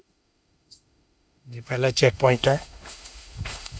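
Silence for almost two seconds, then a man's voice speaking briefly, followed by faint outdoor background noise with a few light clicks.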